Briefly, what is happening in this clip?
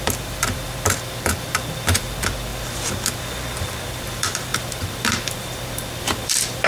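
Irregular small clicks, taps and light clatters of fingers and a metal tool on the plastic and metal parts of a Dell XPS 13 9365 laptop being taken apart at its battery.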